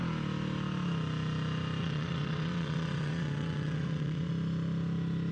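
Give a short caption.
A car doing a burnout: the engine held at high revs with the rear tires spinning and squealing on the pavement.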